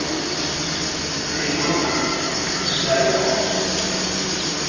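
Insects chirring, a steady high, finely pulsing buzz that grows slowly louder.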